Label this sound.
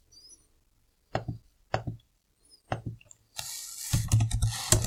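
computer mouse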